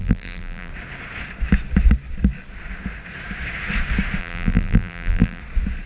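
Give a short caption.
Snow hissing and swishing under a rider's turns through deep powder.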